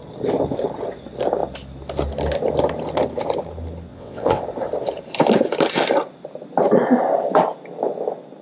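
Plastic parts bag crinkling and rustling in the hands in irregular bursts as it is opened and handled.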